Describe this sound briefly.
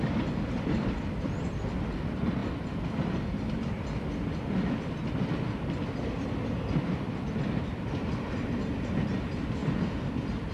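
Freight cars of a passing train rolling by steadily, with a low rumble and the wheels clicking irregularly over the rail joints.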